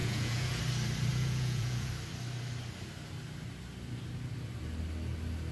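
A motor vehicle engine running with a low, steady hum that drops in pitch about four and a half seconds in, over a hiss that fades partway through.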